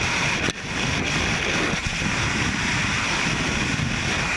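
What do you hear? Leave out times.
Freefall wind rushing hard over the camera microphone as a steady loud buffeting, with brief dropouts.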